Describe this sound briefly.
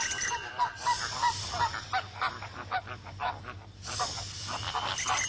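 A flock of flamingos calling: a rapid run of many short, goose-like honks, overlapping.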